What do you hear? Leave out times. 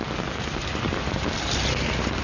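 Steady rain falling on surfaces.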